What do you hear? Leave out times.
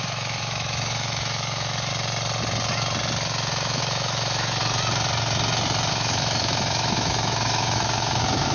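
Walk-behind power tiller's small engine running steadily with a fast rhythmic chugging while its rotary tines dig through dry soil.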